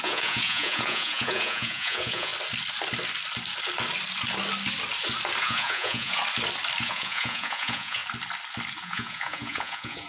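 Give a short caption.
Hard-boiled eggs frying in hot oil in a pan.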